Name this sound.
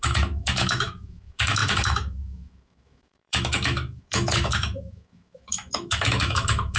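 keyboard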